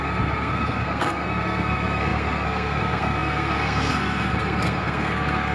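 Auto rickshaw's small engine running steadily on the move, heard from inside the open-sided cabin with road and wind noise, and a few brief knocks.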